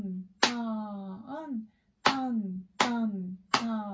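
A woman clapping a quarter-note and half-note rhythm and chanting "tan" on each clap, with the claps about three quarters of a second apart. On each half note the syllable is drawn out as "ta-an" and fills the gap before the next clap.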